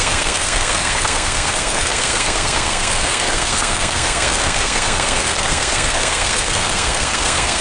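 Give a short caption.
Steady rain falling, a constant even hiss of drops with a low rumble underneath.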